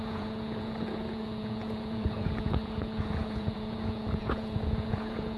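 Steady low hum on one pitch, with a few sharp clicks, the loudest about two and a half and four and a half seconds in.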